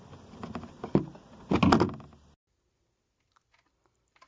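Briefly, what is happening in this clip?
Dense crackling and rustling as latex-gloved hands and clothing rub over the phone's microphone.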